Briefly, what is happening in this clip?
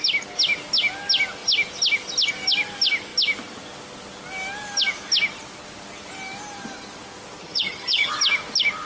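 Common tailorbird calling loudly.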